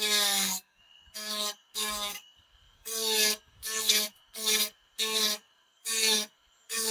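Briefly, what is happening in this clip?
Dremel rotary tool taking short cuts into grille mounting tabs to trim them flush.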